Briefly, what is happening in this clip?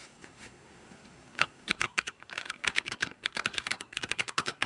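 Fast typing on a Videonics-branded Cherry G80 mechanical keyboard, its key switches giving rapid sharp clicks.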